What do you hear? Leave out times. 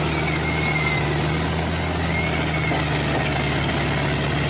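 Caterpillar D9 crawler bulldozer's diesel engine running steadily with a deep, even hum as the dozer moves on its tracks.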